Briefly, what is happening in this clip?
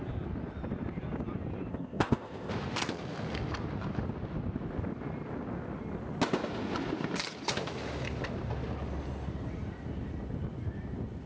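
A fireworks display heard from close to the firing line.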